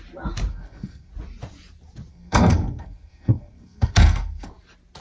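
A series of irregular thumps and knocks from a small basketball being dribbled and thrown at an over-the-door mini hoop, striking the backboard and wooden door. The loudest knock comes a little past three and a half seconds in.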